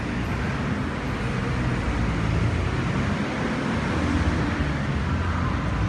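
Steady rumble of city street traffic.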